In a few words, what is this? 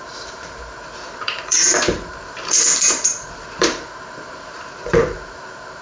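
colander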